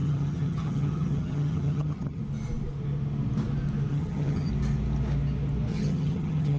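Noodles being eaten, with short slurps, the strongest near the end, over a steady low hum.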